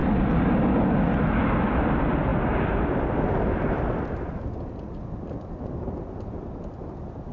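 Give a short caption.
Jet engines of a departing Airbus A330 airliner roaring as it climbs away after takeoff.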